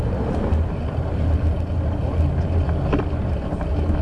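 Bicycle riding over packed snow: a steady low rumble of wind and tyre noise on the handlebar camera's microphone, with a few faint clicks.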